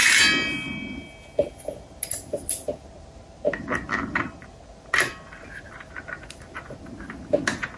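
A hex key and hands working at the blade arbor of a Milwaukee M18 Fuel circular saw (M18FCS66). It opens with one sharp metallic clink that rings for about a second, then gives scattered small clicks and taps.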